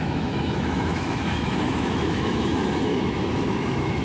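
Freight train gondola cars rolling steadily past a grade crossing: a loud, continuous low rumble of steel wheels on the rails with clickety-clack from the rail joints.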